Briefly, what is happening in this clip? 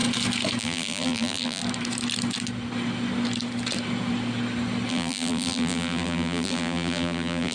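Steady low electrical hum throughout.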